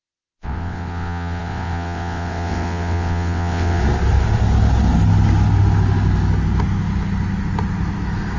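Road traffic: a vehicle going by, a low rumble that begins abruptly about half a second in, swells to its loudest in the middle and eases off again.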